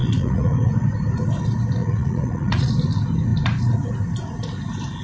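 Raw potato slices being laid by hand, one at a time, into shallow oil in a stainless steel pan, giving a few light taps and clicks over a steady low hum.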